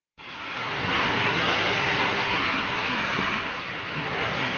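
Fast highway traffic on a toll road: buses and cars passing at speed, with steady tyre and engine noise. It cuts in abruptly about half a second in.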